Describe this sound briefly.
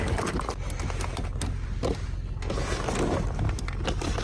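Handling noise close to the microphone: scattered clicks, scrapes and rustles of small objects being moved about, over a low steady hum.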